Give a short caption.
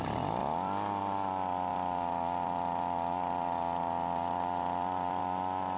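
Echo PB-2520 handheld leaf blower's two-stroke engine pull-started cold on full choke after sitting about ten months: a rough pull-start rope stroke first.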